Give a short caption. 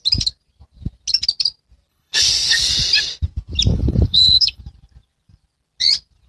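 Oriental magpie-robin (kacer) singing in its cage.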